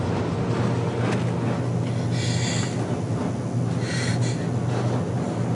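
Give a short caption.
A low, steady rumbling drone.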